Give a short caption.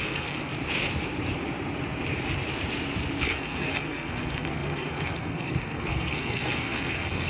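Clear plastic packaging bag crinkling and rustling as it is handled and cut open with scissors.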